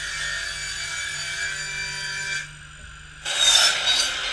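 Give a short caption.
Power saws cutting wood.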